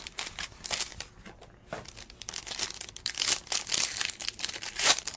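Foil wrapper of a 2016 Panini Infinity Football card pack crinkling as hands tear it open: an irregular run of crackles that gets louder about halfway through.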